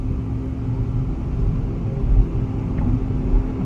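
Steady low rumble of a car driving, road and engine noise heard from a dashcam inside the cabin.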